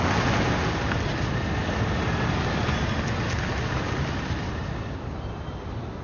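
Road noise of a car driving past on a city street: a steady rush that slowly fades away.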